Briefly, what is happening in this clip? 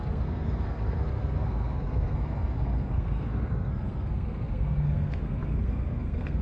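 Steady low rumble of open-air background noise.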